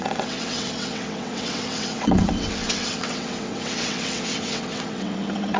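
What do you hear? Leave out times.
White-gloved hands handling and turning a steel cleaver with a wooden handle: soft rubbing and rustling in short spells.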